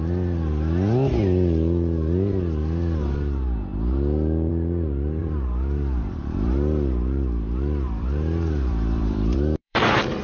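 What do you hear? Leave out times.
Motorcycle engines in clips cut together. First an engine keeps rising and falling in pitch as it revs and changes speed.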